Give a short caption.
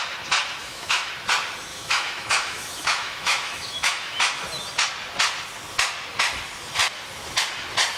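Ex-JZ class 25 0-6-0 narrow-gauge steam locomotive working slowly.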